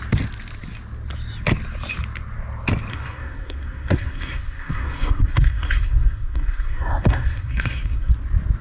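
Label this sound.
tool strikes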